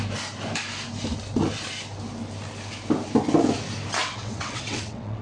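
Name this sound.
foam packaging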